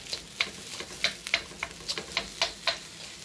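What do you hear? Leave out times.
Egg fried rice sizzling in a hot pan as it is stirred and tossed.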